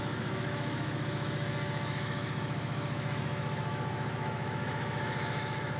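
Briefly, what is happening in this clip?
Diesel-electric freight locomotive's engine running steadily under load, with the rumble of a loaded ore train on the rails.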